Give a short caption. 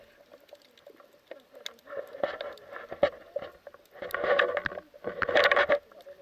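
Muffled underwater sound picked up by an action camera held below the surface while snorkeling.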